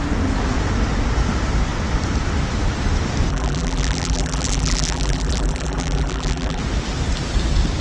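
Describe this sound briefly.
Wind buffeting the camera microphone over a steady hiss of rain.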